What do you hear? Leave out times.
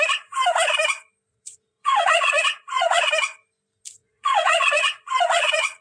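Turkey gobbling: six loud gobbles in three evenly spaced pairs.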